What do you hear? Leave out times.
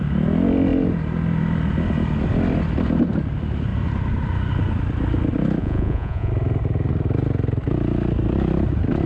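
Dirt bike engine running under load on a rough trail, its pitch rising and falling repeatedly with the throttle. Scattered knocks and clatter come from the bike.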